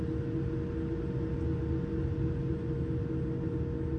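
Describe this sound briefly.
Inside a jet airliner's cabin during a slow taxi: a steady hum of engines and cabin air.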